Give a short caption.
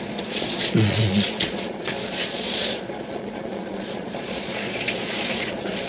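Soft rustling and shuffling close to the floor as a man gets down and lies on the floor beside a crawling baby.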